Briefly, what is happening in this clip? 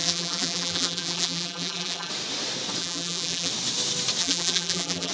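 Automatic tunnel car wash heard from inside the car: water spraying on the roof and windows while cloth brushes and hanging curtains scrub over the body.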